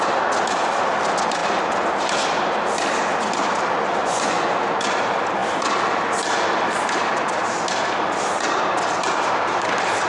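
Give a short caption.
Tennis balls being struck by rackets and bouncing on the court.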